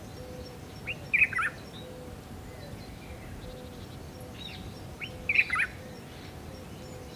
Ein Hod, Israel - 01 village 5am
5am, sun rise, birds and flys